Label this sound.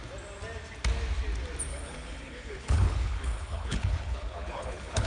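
wrestling mat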